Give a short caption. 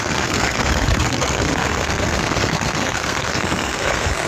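Steady rain falling, a dense, even hiss of drops throughout.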